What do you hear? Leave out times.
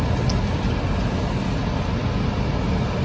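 Low rumble of a car heard from inside the cabin as it drives slowly, easing off as the car slows.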